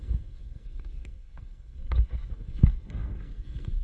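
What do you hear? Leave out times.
Skis hissing and scraping through powder snow on a downhill run, over a steady low rumble of wind on the microphone, with irregular knocks and thumps from turns and bumps, a few of them loud.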